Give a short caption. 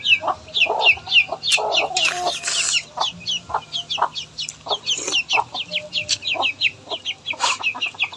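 Chicks peeping.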